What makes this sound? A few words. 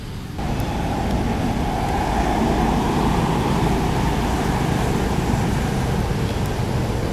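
vehicle engine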